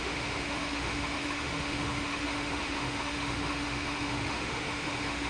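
Bambu Lab P1S 3D printer's cooling fans running steadily, with a constant low hum and an even hiss; no print moves are heard.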